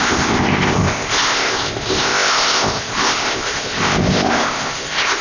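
A sponge full of thick Fabuloso and dish soap lather being squeezed and worked, giving several wet, fizzing squishes about a second apart, with a sharp click near the end.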